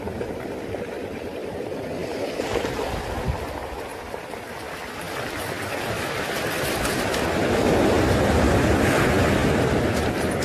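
Sea surf washing up and drawing back over a pebble beach, swelling to its loudest about eight seconds in, with light clicking in the later part.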